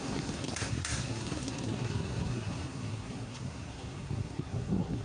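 Motorcycle engine running steadily while riding through street traffic, with two brief sharp rattles about half a second in.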